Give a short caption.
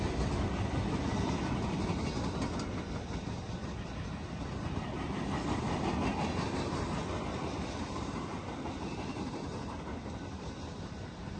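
Union Pacific freight train cars rolling past, a continuous rumble and clatter of steel wheels on the rails that swells and eases slowly in level.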